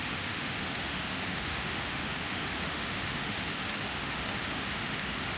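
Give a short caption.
Wood campfire burning: a faint steady hiss with scattered sharp crackles and pops.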